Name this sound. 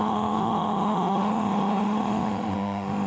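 drone tone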